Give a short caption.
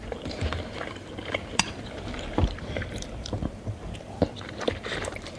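Close-miked eating: chicken wings and ramen noodles being bitten and chewed, with many short wet clicks and smacks at irregular intervals.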